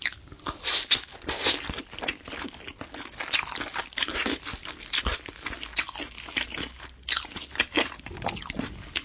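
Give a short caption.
Close-miked chewing of sauce-coated boneless yangnyeom fried chicken, with crisp crunches and wet, sticky mouth sounds.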